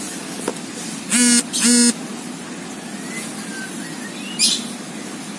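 Two short beeps of a vehicle horn, the second slightly longer, about one and a half seconds in, with faint bird chirps in the background.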